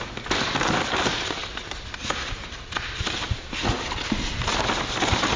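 Paper assembly instructions rustling and crinkling as the sheets are handled and leafed through, a steady crackle of small clicks that comes and goes.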